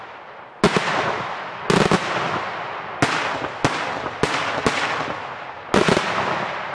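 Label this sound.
fireworks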